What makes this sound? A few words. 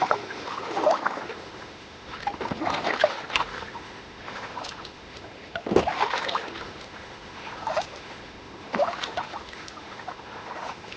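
kayak paddle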